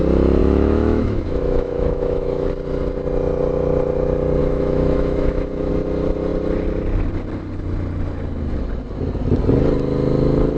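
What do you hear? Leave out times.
Yamaha 689 cc parallel-twin motorcycle engine under way, climbing in pitch as it accelerates through the gears.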